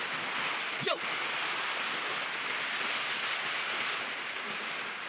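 Torrential rain falling steadily on concrete paving and the garden, an even, unbroken hiss. A single short click sounds about a second in.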